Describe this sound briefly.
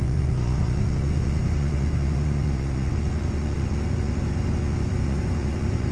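A 1997 Ford F-150's six-cylinder engine cold-starting at −35 °F. After a few clicks and knocks.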